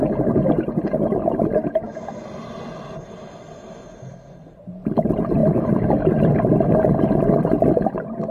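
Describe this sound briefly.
Scuba diver's breathing through a regulator, heard underwater.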